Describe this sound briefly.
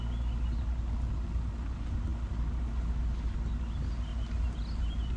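Bass boat's motor running steadily at low speed, a constant low rumble with a steady hum.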